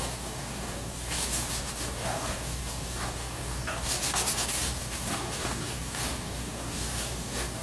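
Oil-paint brush rubbing and dabbing across a canvas in a series of short, faint, scratchy strokes, over a low steady room hum.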